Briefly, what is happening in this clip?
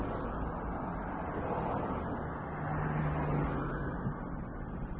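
Steady road and engine noise of a moving car heard from inside it.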